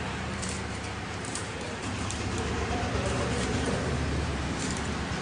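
Green chillies being sliced on a boti, a fixed upright curved kitchen blade, giving several short crisp cuts spaced irregularly about once a second. A steady low hum runs underneath.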